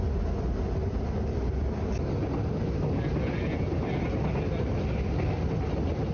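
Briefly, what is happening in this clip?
Interior of an electric commuter train car departing.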